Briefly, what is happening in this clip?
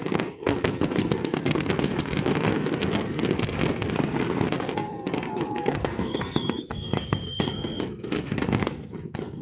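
Aerial fireworks display.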